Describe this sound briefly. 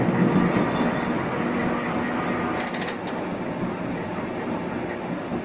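Preserved Rotterdam museum tram, heard from aboard as it runs along the line.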